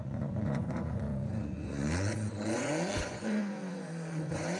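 Car engine revved hard through a loud performance exhaust, the revs climbing and dropping again and again, with a sharp crack near the top of the revs twice.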